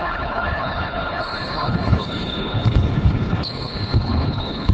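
Basketballs bouncing on a wooden gym floor, with repeated thumps and high sneaker squeaks, in a large sports hall.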